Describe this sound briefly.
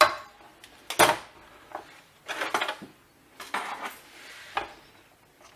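Irregular light clicks, taps and scrapes of a soldering iron, solder wire and wire ends being handled on a hard work surface while the wire ends are tinned.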